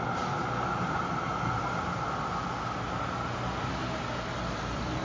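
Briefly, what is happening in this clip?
Steady vehicle and road traffic noise, an even rumble and hum with no sharp events.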